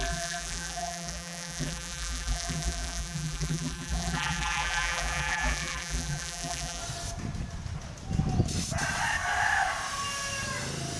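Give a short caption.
Compressed-air spray gun hissing steadily as it sprays paint.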